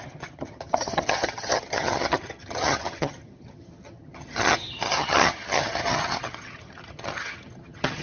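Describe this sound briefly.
Plastic and paper packaging of an instant ramyeon bowl crinkling and rustling in irregular spurts as the lid is peeled back and the seasoning sachets are handled.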